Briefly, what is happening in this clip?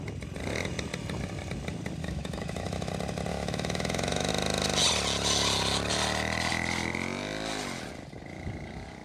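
Home-built single-cylinder engine of a motorized bicycle running steadily at idle, with a couple of short revs.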